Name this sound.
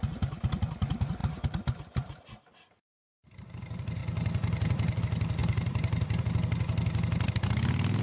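motorcycle engine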